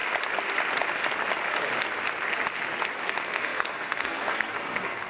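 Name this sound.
applause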